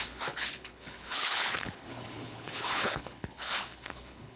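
Round metal baking tin scraping and knocking on a metal oven rack as it is slid in. There are several short scrapes, the loudest about one and a half seconds in, with a few sharp clicks between them.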